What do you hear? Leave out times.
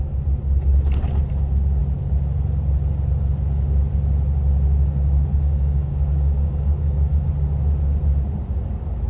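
Lorry engine and road noise droning low and steady inside the cab at motorway speed.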